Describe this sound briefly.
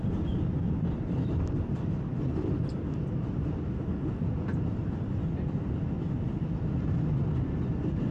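R142 subway train running on elevated track, heard from inside the car: a steady noise of wheels on rail and the car in motion.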